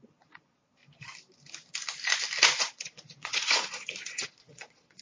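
A trading-card pack wrapper being torn open and crinkled. The crackling comes in two loud spells, about one and a half and about three seconds in, then turns to lighter rustling.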